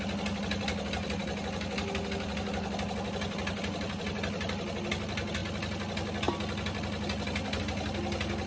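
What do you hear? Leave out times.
Belt-driven mustard oil expeller running steadily while it crushes mustard seed: a constant low mechanical hum with a fast, even pulse from its drive.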